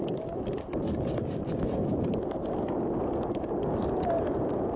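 Strong wind buffeting the microphone in a steady, loud rumble, with a rapid scatter of small sharp clicks and taps through it.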